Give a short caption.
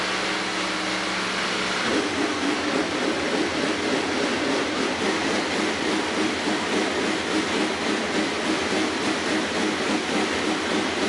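Renault 1.6-litre turbocharged V6 Formula One engine running on its first fire-up, a loud, steady, pulsing idle.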